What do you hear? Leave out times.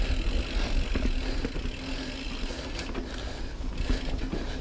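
2018 Norco Range full-suspension mountain bike descending a dirt singletrack.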